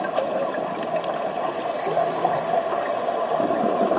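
Underwater reef ambience heard through a submerged camera: a steady watery rush with a few faint clicks, and a faint high hiss that comes in about one and a half seconds in and again near the end.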